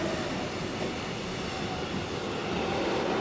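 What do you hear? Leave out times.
Freight train of tank-container wagons passing close by on the near track.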